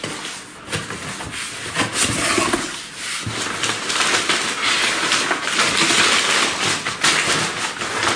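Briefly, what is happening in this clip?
A cardboard shipping box being opened by hand: packing tape picked at and peeled off with crackling and tearing, and the cardboard flaps scraping and rustling.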